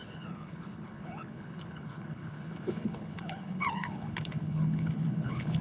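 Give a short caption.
A small puppy play-biting a hand, giving a few faint high squeaks and whines.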